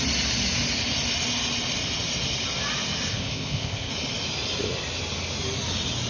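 Compressed gas hissing steadily out of an inverter air conditioner's compressor line through the service valve as the pressure from a compression test is slowly bled off, carrying compressor oil mist with it. A low hum runs underneath.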